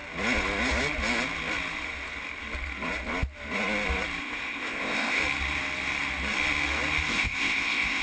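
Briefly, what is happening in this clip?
Dirt bike engine running hard, its pitch rising and falling over and over as the throttle opens and closes.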